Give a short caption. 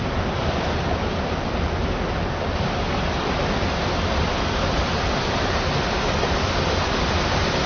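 Rushing water of a mountain creek, a steady even rush.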